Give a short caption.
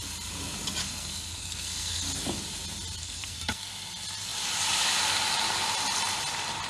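Pork trotters searing in a Ninja Foodi multicooker pot, sizzling steadily while metal tongs turn them, with scattered sharp clicks of the tongs against the pot.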